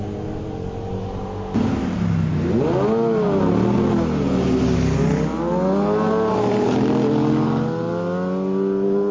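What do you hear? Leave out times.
A series of motorcycle engines revving through a tight bend, one bike after another. Their pitch sweeps up and down as the riders come off and back on the throttle.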